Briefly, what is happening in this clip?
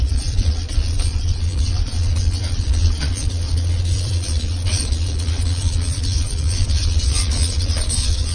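Japanese kitchen knife being stroked back and forth over a wet whetstone, a repeated scraping rub of steel on stone, over a steady low hum.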